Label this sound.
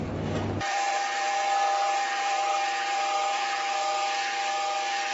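spray can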